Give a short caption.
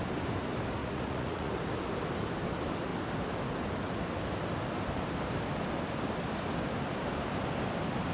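White-water river rapids rushing steadily.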